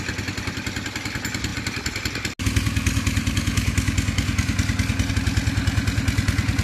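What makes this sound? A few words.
engine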